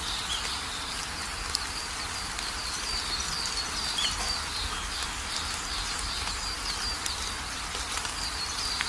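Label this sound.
rain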